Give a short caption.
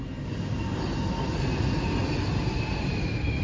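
Pacific National NR class diesel-electric locomotives leading a freight train past at speed, their rumble growing louder as they approach.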